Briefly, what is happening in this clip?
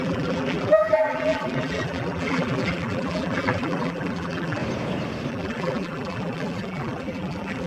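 Electric interurban train running with a steady rumble and hum, sounding short horn toots.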